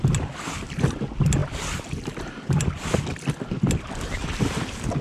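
Oars of an inflatable rowing boat pulled in repeated strokes, with sharp knocks from the oars, and wind on the microphone.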